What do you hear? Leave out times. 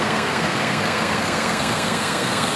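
Small rocky waterfall rushing steadily, a dense even hiss of cascading water.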